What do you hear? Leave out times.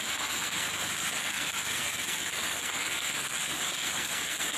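Steady splashing rush of fountain jets and running water in ornamental pool channels.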